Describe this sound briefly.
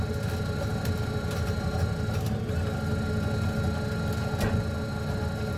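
Fishing trawler's engine and deck machinery running steadily, with a steady high whine and scattered clicks and knocks over it.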